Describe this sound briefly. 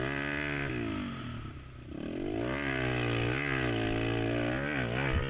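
2010 Kawasaki KLX110L pit bike's small air-cooled four-stroke single revving up and down through the gears on a dirt track, the pitch climbing and falling over and over.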